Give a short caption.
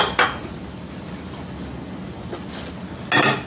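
Plates and a bowl knocking and clinking against a glass tabletop as they are moved.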